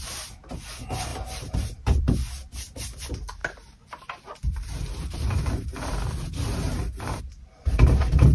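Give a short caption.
Small microfiber paint roller and brush working primer onto a wooden door.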